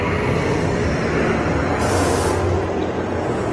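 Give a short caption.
Test Track ride vehicle rolling along its track, a steady rumble.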